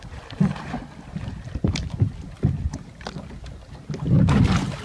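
Plastic kayak knocking and bumping against a wooden dock as a child climbs in from the edge. Near the end comes a loud splash as the kayak tips over.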